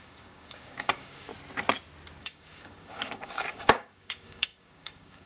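Metal model-locomotive parts clinking and knocking as they are handled and set down on a table, some strikes with a short metallic ring. There is a brief scrape about three seconds in, and the loudest knock comes just before four seconds.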